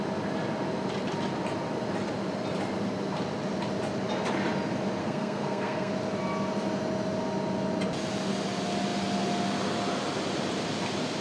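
Steady machinery noise on an engine-block foundry floor: a hum with a few steady tones and occasional faint clicks, joined by a louder hiss about seven and a half seconds in.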